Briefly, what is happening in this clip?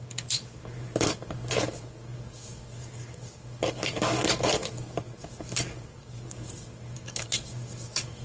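Plastic markers being handled: scattered small clicks.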